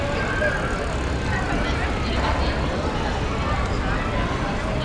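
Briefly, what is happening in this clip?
City street ambience: a steady low rumble of traffic with indistinct chatter of people nearby.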